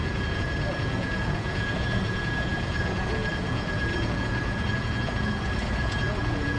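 1896 Hammond-built streetcar No. 578 running on its rails: a steady rumble with a steady high whine.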